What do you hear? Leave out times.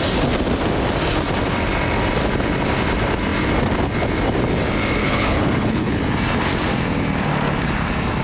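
Dirt bike running on the move, its engine buried in a dense, steady rush of wind noise on the microphone.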